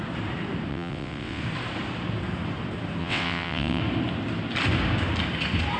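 Ice hockey game heard from the stands: a steady din of arena noise, then three sharp knocks of play on the ice about three, three and a half and four and a half seconds in, the last the loudest.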